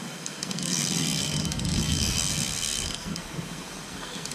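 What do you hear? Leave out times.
A spinning reel's drag clicking rapidly as a hooked carp pulls line off the light tackle.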